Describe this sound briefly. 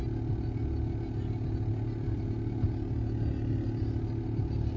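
Steady low engine hum heard from inside a car, holding at one even pitch throughout.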